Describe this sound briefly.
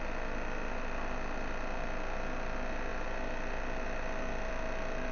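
Battery-powered ATMAN ATOM-2 aquarium air pump running, pushing air through an air stone in a fish tank: a steady, fairly loud hum.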